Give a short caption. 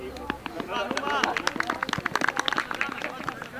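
Voices of players and onlookers calling out around a football pitch, no clear words.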